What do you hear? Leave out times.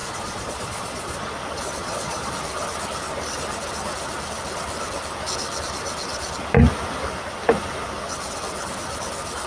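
Low, steady rubbing and scratching noise with a few isolated sharp knocks.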